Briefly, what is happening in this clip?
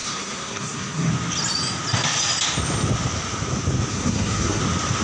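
Heavy rain pouring down in strong, gusting wind.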